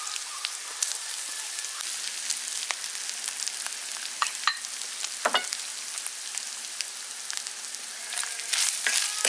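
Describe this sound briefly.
Minced meat frying and sizzling in butter in a steel pot, stirred with a wooden spoon, with scattered clicks and scrapes.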